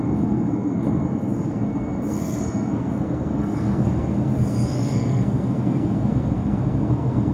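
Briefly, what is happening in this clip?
MTR M-train (Metro Cammell electric multiple unit) running past close by in a tunnel: a loud, steady rumble of wheels on track.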